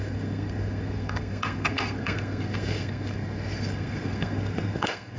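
Small plastic clicks and scrapes as a Logitech USB wireless receiver is fumbled against a laptop's USB port, turned round after going in the wrong way up. One louder click about five seconds in. A low steady hum runs underneath.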